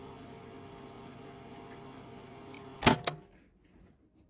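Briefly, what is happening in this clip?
Electric curtain track motor running with a steady hum as the curtains draw open.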